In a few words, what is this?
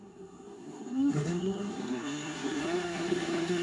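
electric motor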